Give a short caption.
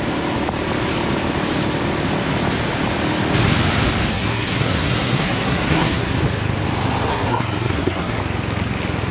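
Motor scooter riding through heavy rain on a flooded road: wind rushing over the microphone, with the engine's hum rising and falling underneath.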